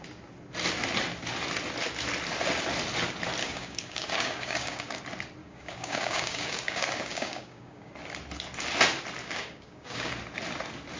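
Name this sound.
plastic bag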